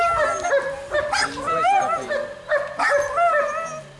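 Short high-pitched vocal cries with wavering pitch, three in a row about a second and a half apart.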